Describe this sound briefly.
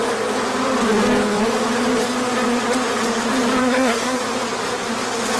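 Honey bees buzzing in numbers around the microphone: a steady, dense hum that wavers a little in pitch.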